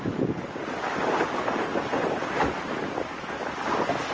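Wind buffeting the microphone: a loud, rough rush with irregular gusts.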